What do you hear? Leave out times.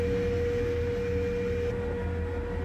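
Ferry's diesel engines running steadily under way: a low rumble with a constant droning tone over it.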